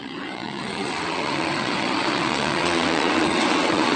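Farana pick-and-carry crane's diesel engine running hard under load while the hydraulic boom holds and moves a heavy press machine, a steady mechanical drone that grows louder about a second in.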